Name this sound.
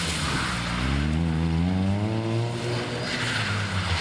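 car engine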